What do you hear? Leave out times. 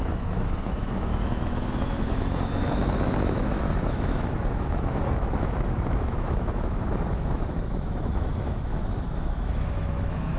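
Husqvarna Norden 901's 889 cc parallel-twin engine running under way, mixed with steady wind rush.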